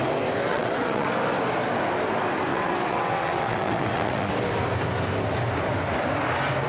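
A pack of super saloon race cars racing on a dirt speedway oval, several engines rising and falling in pitch as they rev through the corners and pass by.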